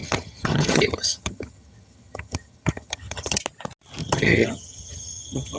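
Scattered short clicks and knocks, then from about four seconds in a steady high-pitched insect drone, with a brief voice sound in between.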